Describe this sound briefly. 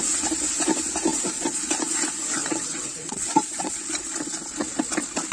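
A metal ladle scraping and clinking against a metal cooking pot as frying onions and spice paste are stirred in oil, with a steady sizzle underneath.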